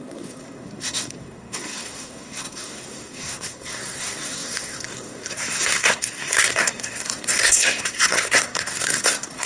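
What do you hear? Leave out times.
Slime handled close to the microphone.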